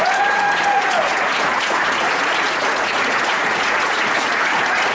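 A crowd of diners applauding steadily, with one held cheer in the first second.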